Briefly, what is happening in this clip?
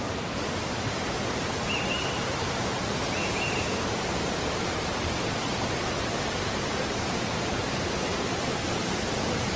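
Steady rushing of a high waterfall's falling water, an even hiss that does not change.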